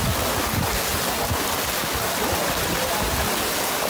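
Steady rain and sloshing floodwater, with splashes as feet wade through the shallow water and a fishing net is dragged through it.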